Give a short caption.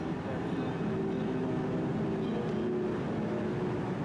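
Steady engine and road noise inside the cabin of a V8 car cruising at constant freeway speed.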